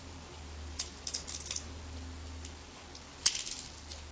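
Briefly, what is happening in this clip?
Steady low hum and hiss.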